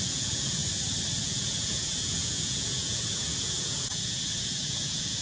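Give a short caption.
Steady hiss with a low rumble under it, even throughout, with no distinct calls, splashes or other events standing out.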